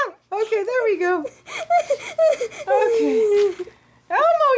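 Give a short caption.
High-pitched wordless vocal sounds from a person.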